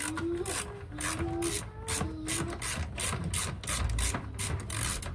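Ratcheting screwdriver clicking steadily, about three clicks a second, as a screw is turned on a front-loading washing machine's tub.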